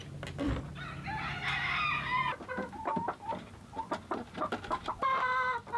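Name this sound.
chicken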